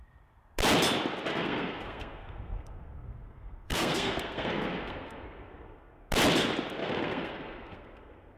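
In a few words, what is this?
rifle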